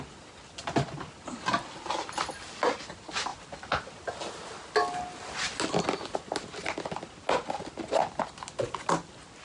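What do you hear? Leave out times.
Irregular clicks, knocks and paper rustling of craft materials and small objects being handled and moved about.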